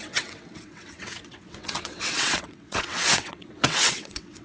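Paper rustling and scraping in short, irregular strokes, with a few longer, louder rubs in the second half.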